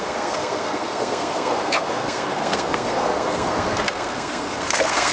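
Wind rushing over the microphone and choppy water splashing along the side of a boat, a steady noise with a few faint clicks.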